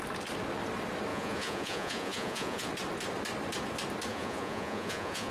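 Ramen noodles being drained in a metal noodle strainer (tebo), snapped up and down over the boiling pot. The sharp 'chaccha' strikes come about four a second from about one and a half seconds in, with a short pause near the end, over a steady hiss.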